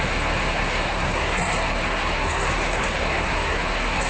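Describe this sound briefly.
A large diesel bus engine idling steadily.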